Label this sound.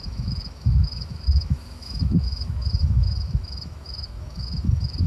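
cricket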